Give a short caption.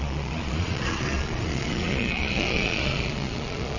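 Slow city street traffic: vehicle engines and tyre noise as a steady low rumble.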